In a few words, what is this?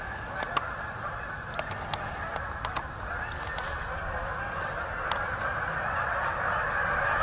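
goose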